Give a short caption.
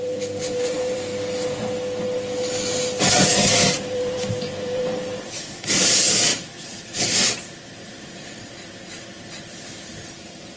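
A wooden box scraping and sliding across a tabletop as it is turned by hand: three short rubbing scrapes.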